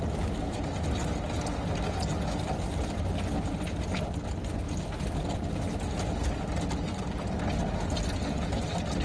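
Kubota SVL95 compact track loader's diesel engine running steadily, with scattered knocks and rattles.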